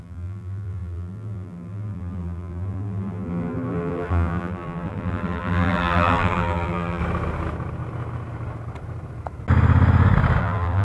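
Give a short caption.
Triumph Speedmaster 1200's parallel-twin engine.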